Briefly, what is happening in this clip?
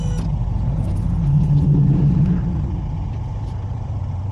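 An engine runs steadily as a car is brought down the deck of a tilt car trailer and off onto the ground.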